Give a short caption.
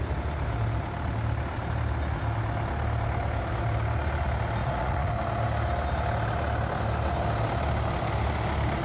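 Vintage tractor engines running steadily under load while pulling ploughs through the field.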